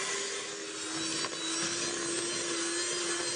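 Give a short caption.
Electric hand mixer whipping ganache in a bowl.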